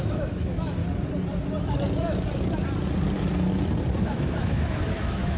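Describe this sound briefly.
Pickup truck's engine running close by, a loud steady drone, with men's voices talking and calling over it.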